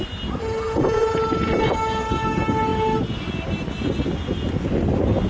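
Car horns honking in jammed traffic. A higher-pitched horn stops just after the start, then a lower horn is held for about two and a half seconds from about half a second in. A steady noisy rumble of traffic follows.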